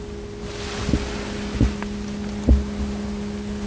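Steady low hum with three soft low thumps, about a second apart.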